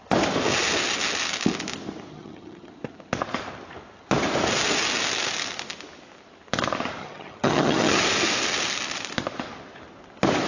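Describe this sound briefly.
Consumer 42-shot fireworks cake firing.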